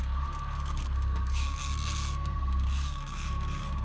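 Boat motor running steadily with a low rumble and a steady whine, and two short bursts of noise over it, about one and a half and three seconds in.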